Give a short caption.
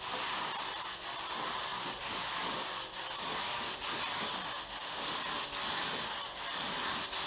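Pro-Tek 4000 HVLP gravity-feed spray gun laying clear coat at about 28 PSI: a steady air hiss in long passes, cut off by short pauses each time the trigger is let go, several times over.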